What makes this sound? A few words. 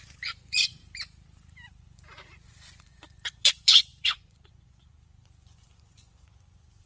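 monkey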